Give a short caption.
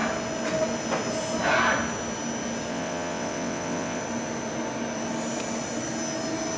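Nakamura-Tome TMC-15 CNC lathe with its spindle running.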